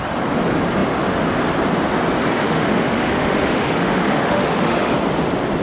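Sea surf washing in over the shallows, a steady rush of breaking waves that grows a little louder about a second in.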